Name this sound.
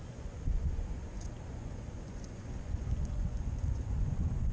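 wind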